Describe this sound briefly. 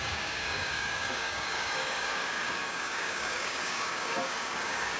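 Large steam locomotive standing under steam, giving off a steady hiss with a faint thin whine running through it.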